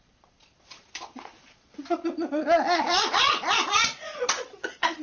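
Two women laughing loudly and shrieking, bursting out about two seconds in after a near-quiet start with a few faint clicks, in reaction to a foul-tasting jelly bean.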